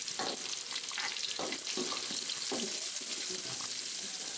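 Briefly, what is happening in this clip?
Sliced shallots frying in hot oil in a wok, with a steady sizzle and irregular scrapes of a wooden spatula stirring against the pan.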